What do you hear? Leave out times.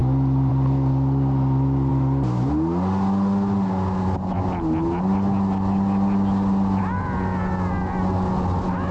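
Jet ski engine running at speed, its pitch rising and falling with the throttle.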